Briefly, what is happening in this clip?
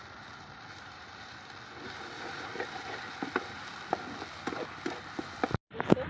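Onions and ginger-garlic paste sizzling as they fry in oil in a metal pot over a wood fire, with a metal ladle clicking and scraping against the pot as it is stirred.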